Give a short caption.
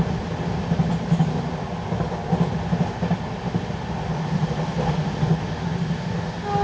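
Steady running noise of an LHB passenger coach at speed, wheels clattering on the rails.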